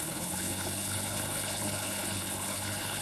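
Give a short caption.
A small model steam engine running, its speed rising and falling several times.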